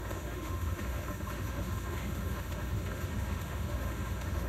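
Pot of tomato-based chili simmering on the stove: a faint, steady bubbling hiss.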